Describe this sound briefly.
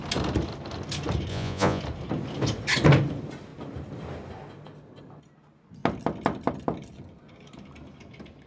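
Rustling and scattered knocks.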